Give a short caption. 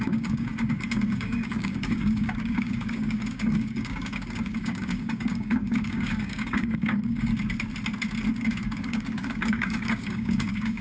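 Fishing boat's engine running with a steady low drone, with water rushing and splashing along the hull.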